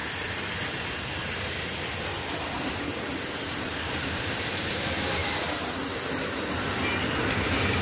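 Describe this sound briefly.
Amtrak Superliner double-deck passenger cars rolling past close by: steady noise of steel wheels running on the rails.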